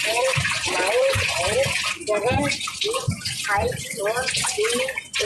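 A person's voice repeating short sung syllables, "na na na", about two a second, over a steady hiss.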